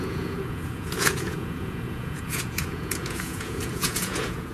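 Packaging being handled by hand: a few short crinkles and clicks of plastic sleeve and card, one about a second in and a cluster between about two and a half and four and a half seconds in.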